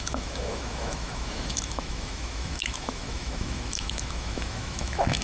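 Close-miked licking of a twisted hard-candy swirl lollipop: soft wet mouth sounds with a handful of sharp tongue and lip clicks scattered through, the loudest about halfway.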